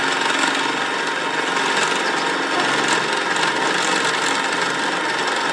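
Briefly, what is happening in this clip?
Scattered handling clicks and a few short bursts of noise.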